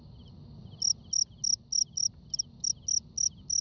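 Male fighting cricket chirping in short, high, evenly repeated pulses, about four a second, starting about a second in. The cricket is stirred up by being prodded with a grass stalk near a rival male.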